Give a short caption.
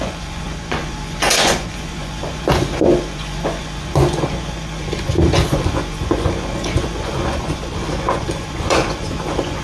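Scattered clicks and knocks of kitchen handling, with a hand-held can opener being worked around the rim of a metal can.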